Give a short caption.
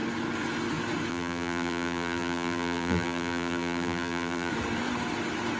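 Scattered clicks and knocks of things being handled.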